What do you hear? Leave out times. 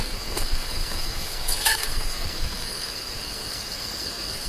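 Night insects such as crickets chirring in a steady high-pitched chorus.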